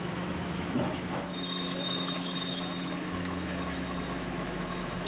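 Roadside street noise: a steady low hum, with a thin high squeal for a second or two in the middle and again near the end.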